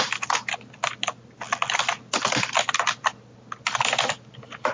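Typing on a computer keyboard: quick, irregular keystrokes in short bursts with brief pauses between them.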